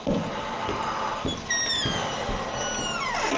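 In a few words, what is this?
door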